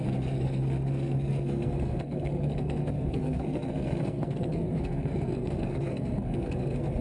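Car engine running at fairly steady revs while driving, with heavy road and tyre rumble, heard from inside the cabin.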